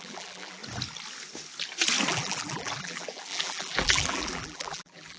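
Canoe paddle strokes: water swishing and trickling off the paddle blade, with two louder strokes about two seconds apart.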